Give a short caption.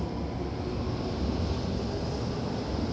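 Seibu 20000 series electric commuter train accelerating away from a station: the whine of its VVVF inverter and traction motors climbs in pitch while the wheel and running noise grows louder as the cars pass.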